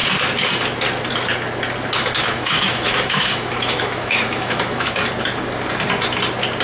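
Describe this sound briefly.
Typing on a Commodore 64 keyboard: quick key clicks in bunches, with short pauses between them.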